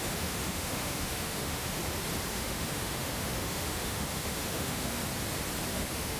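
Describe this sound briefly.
Waterfall's falling water: a loud, steady rushing that does not change.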